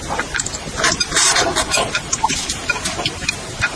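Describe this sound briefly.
Close-miked eating sounds of spicy instant noodles.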